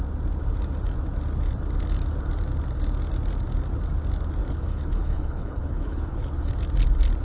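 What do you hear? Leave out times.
Car driving in city traffic, heard from inside the cabin.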